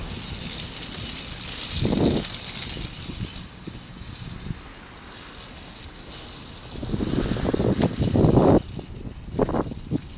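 City street traffic noise heard from the sidewalk, with louder swells about one and a half seconds in and again for a couple of seconds near the end as vehicles pass.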